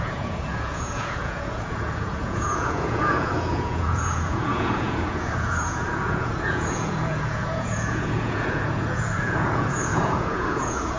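Birds calling in the open: scattered harsh, caw-like calls, with short high chirps repeating about once a second over a steady high hiss.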